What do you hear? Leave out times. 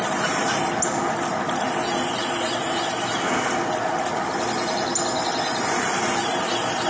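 Steady outdoor nature ambience.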